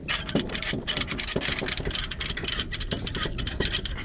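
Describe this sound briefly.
Ratchet chain load binder being cranked to tighten a tie-down chain, its pawl clicking rapidly.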